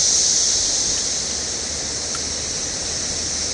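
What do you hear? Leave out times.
Outdoor ambience: a steady high-pitched hiss that swells and fades slowly, over a low rumble.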